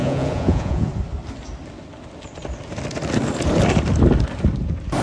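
Cruiser skateboard wheels rolling over a rough asphalt path, a rumble that swells as the board passes close, fades, then swells again about three and a half seconds in. Near the end, wind buffets the microphone.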